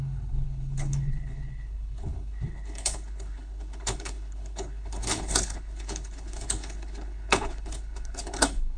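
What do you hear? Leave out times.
Scattered light clicks and taps of a screwdriver and fingers on the plastic and metal inside a Canon MF216n laser printer, as a screw is undone and cable connectors are handled.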